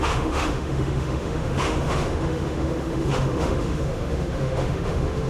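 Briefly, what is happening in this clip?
Interior running sound of the Kambara Railway electric railcar MoHa 31 under way.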